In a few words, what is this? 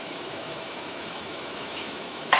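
background hiss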